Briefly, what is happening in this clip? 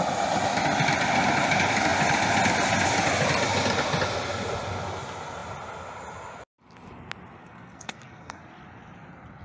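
Electric light-rail train passing by on its tracks.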